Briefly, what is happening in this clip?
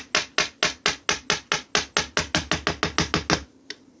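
Wooden mallet tapping a chisel into a thin piece of wood.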